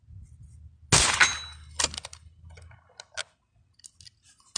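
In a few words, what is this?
rifle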